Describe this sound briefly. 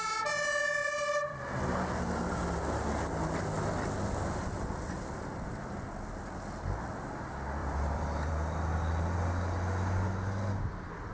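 German fire engines' two-tone sirens (Martinshorn) sounding, switching steadily between a high and a low note, with the pitch shifting as the trucks pass.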